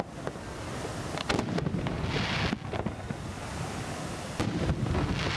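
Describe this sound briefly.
Fireworks display: aerial shells bursting in a dense run of bangs and crackling over a low rumble.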